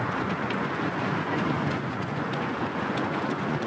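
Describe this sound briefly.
Steady outdoor noise of a pack of road-race runners, with faint scattered footfalls and wind on the microphone.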